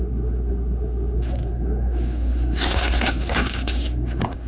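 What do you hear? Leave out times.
Handling noise.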